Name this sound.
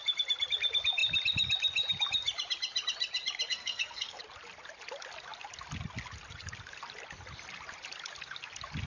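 songbird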